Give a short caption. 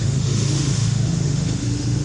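An engine running steadily.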